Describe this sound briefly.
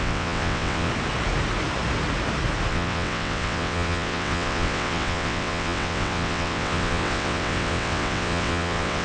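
A woodland stream running: a steady, even rush of water with no breaks.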